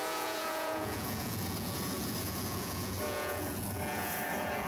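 Norfolk Southern diesel freight locomotives passing close at speed, the lead engine's horn sounding a loud chord that cuts off about half a second in. A heavy rumble of engines and wheels follows, and the horn sounds again, fainter, a little past halfway.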